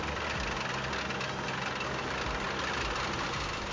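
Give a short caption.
GT-MU (GAZ-73) small tracked amphibious carrier driving out of a shallow stream onto mud, its engine running steadily under the noise of the tracks.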